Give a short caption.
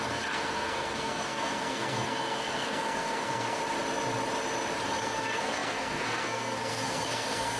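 Star SR20R CNC Swiss-type lathe and its coolant and parts-handling equipment running: a steady mechanical hum with a held whine, a low drone that cuts in and out, and a few sharp clicks.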